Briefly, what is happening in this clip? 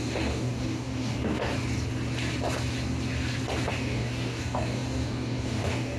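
Feet in sneakers landing on the floor during jump lunges.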